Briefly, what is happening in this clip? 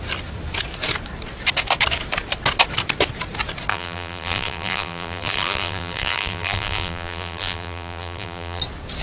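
Metal digging tools working stony soil in a hole: the blade scraping and knocking against bits of rock and loose stones, in bursts of rapid sharp clicks and clinks with brief pauses.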